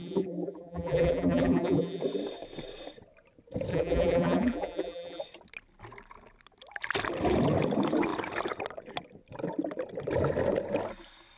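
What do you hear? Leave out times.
Underwater.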